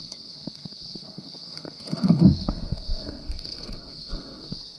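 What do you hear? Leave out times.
Steady high-pitched insect chorus droning throughout. A few short knocks and rattles cut across it.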